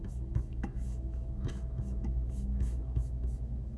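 Computer mouse clicking and sliding on a desk, faint scattered clicks and rubbing over a low steady hum.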